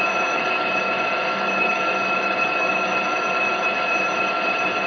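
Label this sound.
metal lathe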